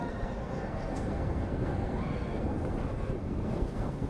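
Wind rushing over the microphone and the steady rumble of a Vekoma suspended family coaster train running through banked turns, with short high-pitched sounds over it near the start and again about two seconds in.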